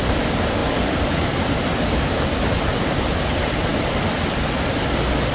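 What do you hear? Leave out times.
Steady rush of water, an even hiss with no rhythm or pitch that holds at the same level throughout.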